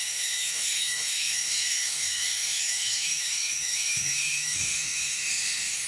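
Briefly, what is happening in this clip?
Angle grinder with a thin cut-off disc cutting through a square steel tube: a loud, steady grinding hiss over the motor's whine.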